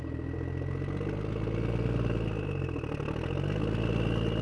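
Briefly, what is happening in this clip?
A small vehicle engine running and moving, its pitch rising and falling as it speeds up and eases off.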